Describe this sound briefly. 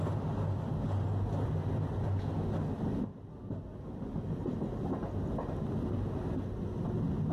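Passenger express train pulling out of a station, heard from aboard a coach: a steady low rumble and hum of the running gear.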